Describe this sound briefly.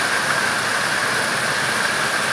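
Steady rushing of running water at a fish farm, an even, unbroken noise with no strikes or splashes standing out.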